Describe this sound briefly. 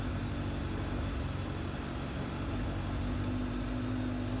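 Suzuki GSF600 Bandit's carbureted inline-four engine idling steadily during a starter-fluid vacuum leak test at the carburetor intake boots, with a few short hisses of spray. Its idle mixture screws are set rich, at three turns out instead of the stock 1 7/8.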